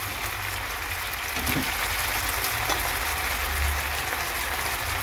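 Chicken wings sizzling and bubbling in pineapple juice in a frying pan: a steady hiss with a few faint pops.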